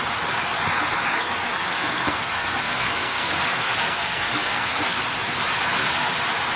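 Chicken, onion and capsicum masala sizzling steadily in hot oil in a non-stick pan as it is stirred with a wooden spatula.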